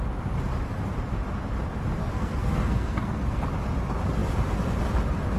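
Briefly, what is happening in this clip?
Wind and road noise of a vehicle driving at highway speed: a steady rushing with a heavy low rumble.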